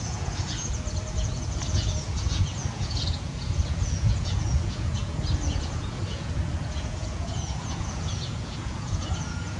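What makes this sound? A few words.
birds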